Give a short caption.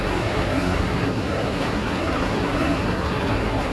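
Diesel engine idling steadily with a low, even rumble.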